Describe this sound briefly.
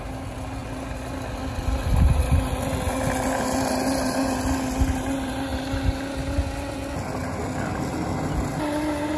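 Children's electric mini motorbike running, its electric motor giving a steady whine that shifts pitch as the speed changes.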